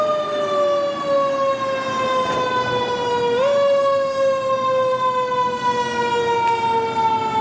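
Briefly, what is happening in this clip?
Federal Q mechanical siren on a fire engine, sounding one steady wail whose pitch sinks slowly as the rotor coasts down.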